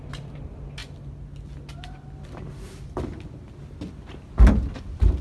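Footsteps on a moving truck's metal loading ramp and cargo floor: scattered light clicks and knocks, then two heavy thumps near the end.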